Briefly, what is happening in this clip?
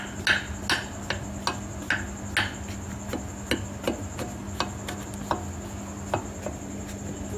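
A metal fork jabbed again and again into a baked sponge cake in a glass baking dish.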